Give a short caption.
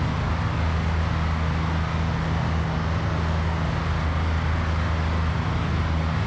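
Piper Cherokee 140 in cruise flight: its four-cylinder Lycoming O-320 engine and two-blade propeller give a steady, unchanging drone. Heard from a camera on the wingtip, with a constant rushing noise over the drone.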